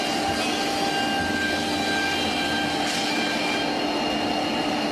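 CNC router spindle running as the bit routes a groove into a wooden door panel: a steady, loud machine hum with fixed tones over a dense cutting noise.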